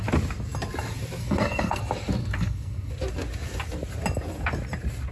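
Scattered light metallic clinks and knocks as an automotive A/C compressor is worked by hand down into its mounting in an engine bay, the two loudest close together about a second in, over a steady low hum.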